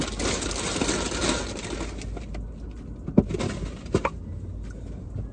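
A paper bag rustling and crinkling for about two and a half seconds, then two sharp knocks, the first of them the loudest sound.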